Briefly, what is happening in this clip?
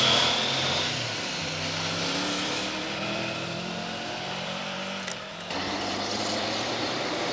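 Car engines on the road. Early on a vehicle runs with its engine pitch rising and falling.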